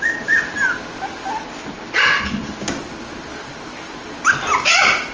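Puppies yipping and barking: a few small high-pitched whiny yips in the first second or two, a sharp bark about two seconds in, and two more yelping barks close together near the five-second mark.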